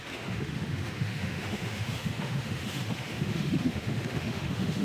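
Rushing river water as a canoe runs a stretch of class I rapids, with wind noise on the microphone; a steady, even rush that builds a little.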